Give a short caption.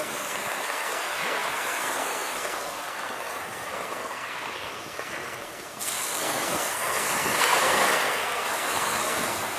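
Ocean surf.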